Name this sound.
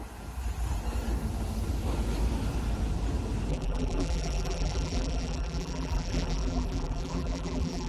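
freight train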